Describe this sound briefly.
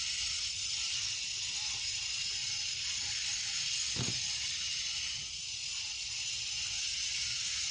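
Steady background hiss.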